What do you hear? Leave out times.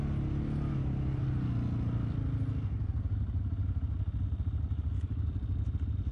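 Quad bike (ATV) engine running under load on a rough, rocky climb.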